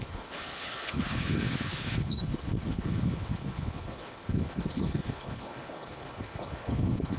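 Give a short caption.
Steady high insect drone over irregular gusts of wind rumbling on the microphone.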